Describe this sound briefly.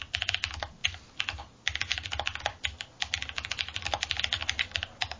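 Typing on a Mode SixtyFive custom mechanical keyboard (stack mount with FR4 plate, plate foam and silicone base, Mode Signal switches, GMK keycaps): rapid runs of keystrokes with a distinctly muted sound, broken by short pauses.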